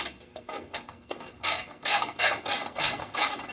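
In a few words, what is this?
ratchet wrench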